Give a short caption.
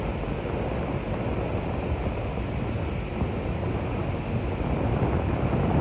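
Ocean surf washing onto a sandy beach, mixed with wind buffeting the microphone, as a steady rushing noise.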